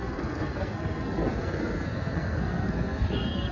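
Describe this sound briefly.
Steady wind and road noise with engine drone from a vehicle travelling at speed on a highway.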